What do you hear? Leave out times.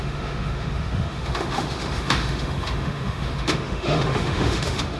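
Automated side-loader garbage truck (CCC cab-over with a Wayne Curbtender body) working its trash route: the engine runs steadily under a thin whine while the hydraulic arm lifts and dumps carts, with scattered clanks and knocks from carts and arm.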